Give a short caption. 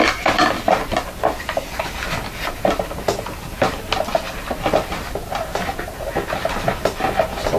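Handling noise of a fuel tank being fitted into a model airplane fuselage: scattered light clicks, taps and rustles.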